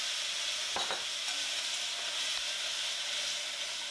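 Wet spice paste sizzling steadily in hot oil in a stainless steel pan as a spoon scrapes it out and stirs it, with a spoon clink about a second in.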